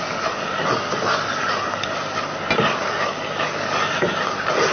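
Food sizzling in a hot pan while being stirred, with a few light clicks and scrapes of the spoon against the pan.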